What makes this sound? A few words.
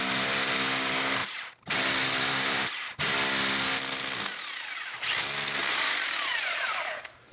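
hammer drill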